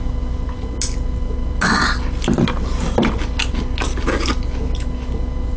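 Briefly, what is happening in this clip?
A fork clicking and scraping against a plastic takeout tray while cutting hotcakes.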